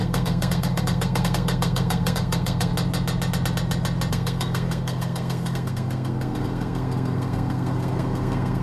from/behind window, Mladinska, Maribor, Slovenia - grater touching glass pot, electric oven with ventilator, apple pie
15 April, 19:49